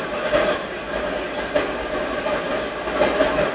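Hot air rework station blowing without a nozzle onto a phone's sandwich board to reflow its solder balls: a faint steady rush of air with a low hum, and a few faint ticks.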